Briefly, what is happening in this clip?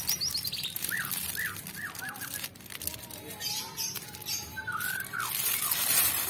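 Small birds chirping in short calls now and then, over stretches of a rushing hiss.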